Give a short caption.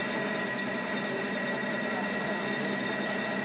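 Centre lathe running steadily while turning a metal workpiece held in its chuck: a constant machine hum with a thin, steady whine on top.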